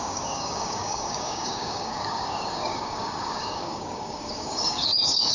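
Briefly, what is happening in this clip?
Small songbirds chirping and twittering over a steady background hum.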